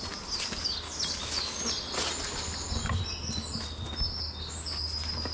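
Songbirds singing, a busy run of short, high chirping notes. A low steady rumble comes in about halfway through.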